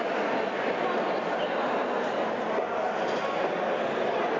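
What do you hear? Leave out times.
A crowd of many voices talking and calling out at once, a steady babble echoing in a large indoor hall.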